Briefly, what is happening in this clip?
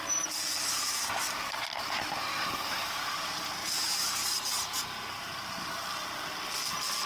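Small 9.9 hp outboard motor running steadily at low speed, with repeated gusts of hiss from wind and water.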